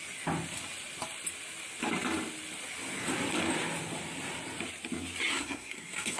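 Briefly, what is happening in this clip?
A steel ladle stirring and scraping drumstick leaves and grated coconut in a stainless-steel pan, with a few sharper clinks of metal on metal and a light sizzle underneath.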